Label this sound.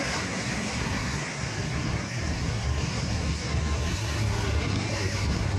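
traffic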